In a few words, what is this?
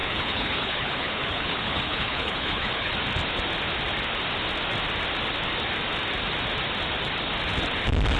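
tank gun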